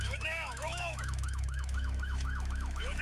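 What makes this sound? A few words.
siren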